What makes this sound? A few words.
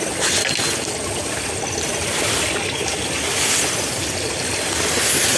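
ambience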